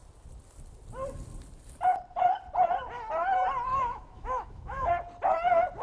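A pack of beagles baying as they run a rabbit's trail. After a single call the pack opens up about one and a half seconds in, several dogs giving tongue at once in a mix of long bawls and short chops.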